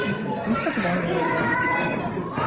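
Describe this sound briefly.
A group of kazoos buzzing together in a loose, uneven chorus.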